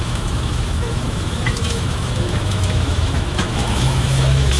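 Food sizzling on a flat-top griddle, a steady frying hiss, with a few short clicks of a metal utensil on the griddle.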